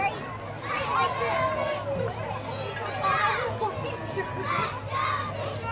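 Children's voices shouting and calling out over the general murmur of a crowd at a youth football game, with the loudest calls about half a second in, around three seconds in, and near the end.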